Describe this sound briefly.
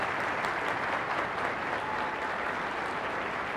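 Audience applauding.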